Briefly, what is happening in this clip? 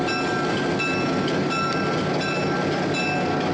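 EMD F-unit diesel locomotive and train running.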